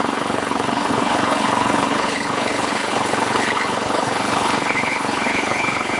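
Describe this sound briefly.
A 7¼-inch gauge miniature train on the move, heard from aboard one of its coaches. Its wheels on the rails and its locomotive make a steady, unbroken drone.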